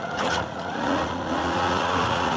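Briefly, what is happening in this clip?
Stadium Super Truck's V8 engine heard from the roof, repeatedly revving up and easing off as the truck accelerates and lifts through the stage, with wind and tyre noise underneath.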